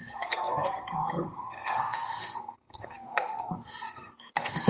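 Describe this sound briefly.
Hand tool tightening a hose clamp on a diesel fuel line: scattered clicks and scraping of metal on metal.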